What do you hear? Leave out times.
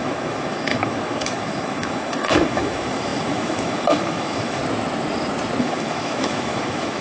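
Insects keep up a steady, high-pitched chirring.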